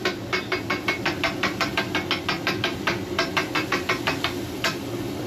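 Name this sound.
spatula on griddle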